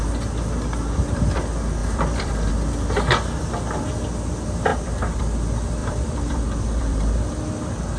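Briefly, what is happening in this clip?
JCB backhoe loader's diesel engine running steadily while it digs.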